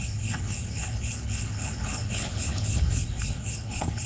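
Crickets chirping in a steady high pulse, about five chirps a second, with one short click about four seconds in as the plug leads are handled.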